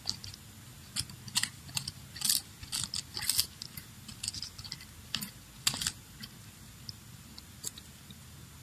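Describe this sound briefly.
Russian Blue cat biting and chewing a lettuce leaf: faint, irregular crisp crunches.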